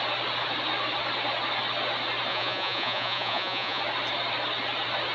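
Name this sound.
background noise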